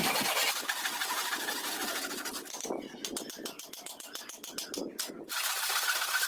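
Hand saw cutting through a bamboo pole in rapid back-and-forth strokes, in several runs with short breaks between them.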